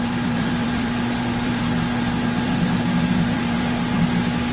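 Steady low hum with faint hiss and no events: background noise of the recording.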